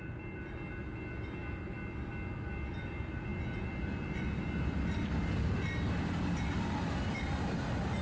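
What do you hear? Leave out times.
BNSF freight train approaching and passing.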